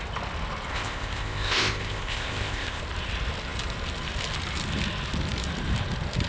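Wind buffeting a moving microphone: a steady low rumble with a fainter airy hiss over it, the sound of filming while travelling along with a road cyclist.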